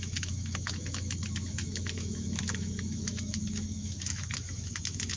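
Quick, irregular light clicks and taps of camp cookware, mugs and packets being handled, coming thicker near the end, over a steady low hum.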